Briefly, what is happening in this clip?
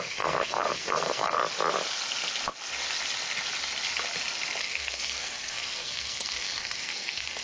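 Hilsa pieces frying in mustard oil in a metal kadai, sizzling.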